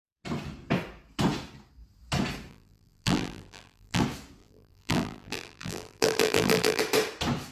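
A small dog's repeated jumps landing on a wooden floor: a series of sharp thuds about once a second, with a quicker run of them a little past the middle.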